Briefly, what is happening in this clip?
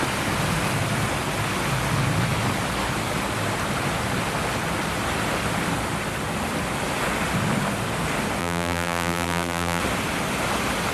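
Steady rushing noise of wind on the microphone, with low gusty rumbles now and then.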